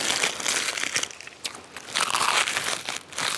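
Dry roasted seaweed sheets (gim) crinkling and crackling as they are pulled apart and handled close to the microphone, in two louder spells.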